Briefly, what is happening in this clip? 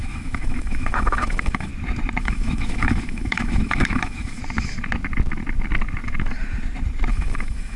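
Mountain bike ridden fast over a dirt singletrack: a steady low rumble from the tyres on the ground and wind on the microphone, with frequent sharp clicks and rattles from the bike as it jolts over the trail.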